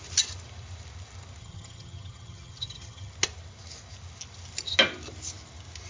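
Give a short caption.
Small clicks, rustles and scrapes of a plastic transmission range switch and its wiring harness being handled and eased off the transmission shaft, over a steady low hum.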